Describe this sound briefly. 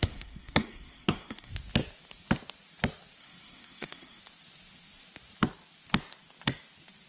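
Wood being chopped with a blade.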